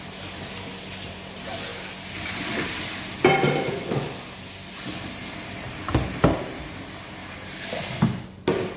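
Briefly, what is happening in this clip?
Tap water running into a stainless steel sink while plastic containers and dishes are rinsed, with repeated clatters and knocks of plastic against the sink.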